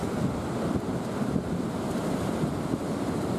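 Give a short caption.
Strong wind blowing across the microphone in gusts, over the continuous rush of storm waves breaking and washing up a sandy beach.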